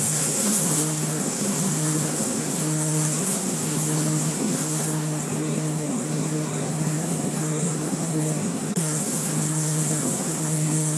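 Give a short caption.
Car-wash pressure wand spraying foaming prep soap onto a car: a steady, loud hiss of spray over a low hum.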